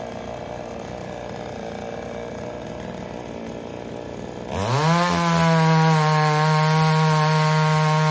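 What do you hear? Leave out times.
Gas chainsaw bucking logs.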